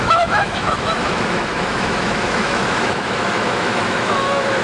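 Car wash air-dryer blowers blasting air through an open car window, a loud steady rush with wind buffeting the microphone. Short high-pitched squeals of laughter come about half a second in and again near the end.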